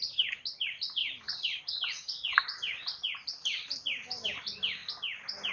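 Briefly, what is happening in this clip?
A small bird calling.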